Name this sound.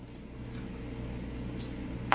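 hair styling tools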